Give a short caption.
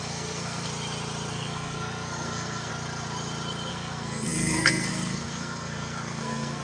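Mini excavator's small engine running steadily as it digs.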